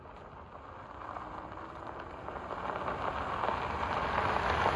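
Honda SUV's tyres crunching and crackling over a loose gravel road as it approaches, growing steadily louder.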